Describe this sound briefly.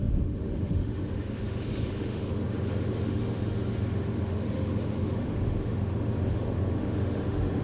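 Union Pacific diesel locomotives running as they approach, a low engine hum building and growing louder.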